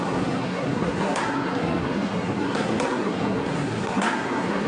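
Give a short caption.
Squash rally.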